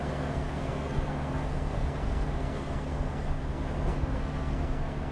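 Delivery box truck's engine idling with a steady low hum.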